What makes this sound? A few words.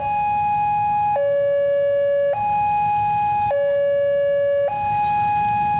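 level-crossing siren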